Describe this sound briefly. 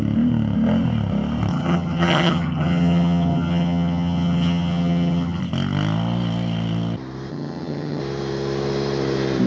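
Can-Am Renegade 1000 quad's V-twin engine revving hard under acceleration, its pitch climbing and dropping repeatedly with the throttle and gear changes.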